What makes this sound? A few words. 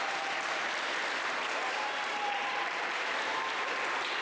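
applause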